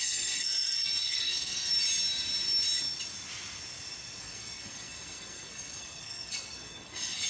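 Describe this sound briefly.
Freight cars (tank cars and covered hoppers) rolling through a curve, with a steady rumble of wheels on rail.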